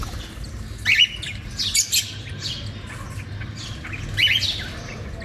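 Small pet parrots in a mixed aviary chirping in short bursts, a few clusters of quick high calls. A brief low rumble comes right at the start.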